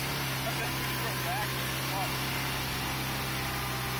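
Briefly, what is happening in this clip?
Off-road vehicle engine running as it drives along a trail, its low drone stepping up and down in pitch with the throttle. Several brief rushes of hiss from brush and branches swishing against the body.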